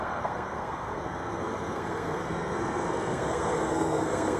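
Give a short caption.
Ambulance siren wailing.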